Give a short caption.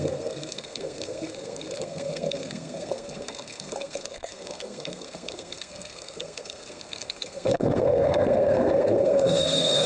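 A scuba diver breathing through a regulator underwater.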